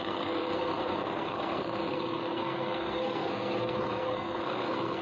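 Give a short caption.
Electric hand mixer running steadily, its twin metal beaters whipping instant coffee and sugar in a glass bowl with a constant motor hum. The mixture has reached the thick, set foam of finished dalgona coffee.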